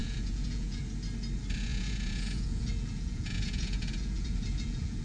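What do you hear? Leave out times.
Massey Ferguson 7720 tractor running steadily while its Monosem NG 4 Plus 12-row planter folds its wings up, with a few brief rattles from the moving frame.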